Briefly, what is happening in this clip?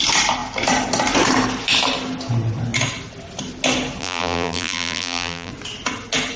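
Hands unscrewing and handling a Lead Fluid YZ35 plastic peristaltic pump head: irregular clicks, taps and short scrapes of plastic and metal parts.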